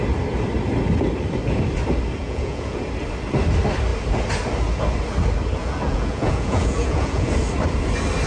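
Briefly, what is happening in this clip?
Steam-hauled vintage passenger coach heard from inside, its wheels running and rumbling on the rails.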